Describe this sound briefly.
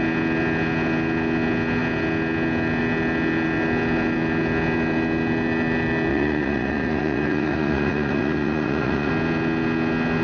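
Airbus A320-232 cabin noise during the climb after takeoff, heard at a window seat beside the wing: the IAE V2500 turbofan's steady drone with several steady humming tones, some low and a high pair, holding an even level throughout.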